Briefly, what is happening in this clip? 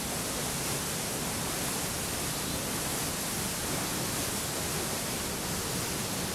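Steady rush of a waterfall pouring through a narrow rock gorge into a pothole, even and unbroken.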